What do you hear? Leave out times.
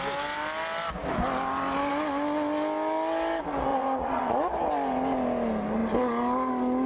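Porsche 911 GT3 rally car's flat-six engine running hard at high revs, its pitch dipping briefly and climbing back several times as the car is driven through the bends.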